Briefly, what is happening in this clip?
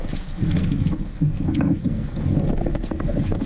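Wind buffeting the microphone on a sailboat under way: a loud, uneven low rumble that rises and falls without a break.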